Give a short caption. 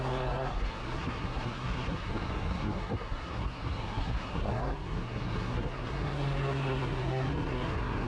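BMW M3 E90's 4.0-litre V8 accelerating hard.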